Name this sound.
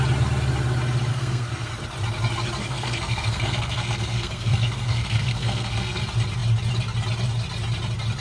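boat engine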